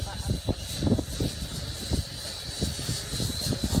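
Small toy quadcopter's motors giving a steady high-pitched whine that wavers slightly, with louder gusts of wind rumbling on the microphone.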